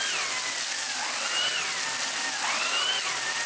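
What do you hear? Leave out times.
Bosch Series 2 bagged vacuum cleaner running at maximum power with its turbo-brush nozzle on thick shag carpet.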